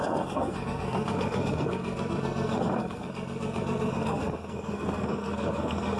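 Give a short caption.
Cummins inline-six turbodiesel running through an exhaust made from house gutter, idling with its engine speed stepping up and down a few times.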